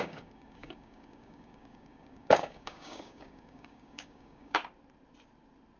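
Three sharp clicks about two and a half seconds apart, with a few fainter ticks between them; the one near the middle is the loudest.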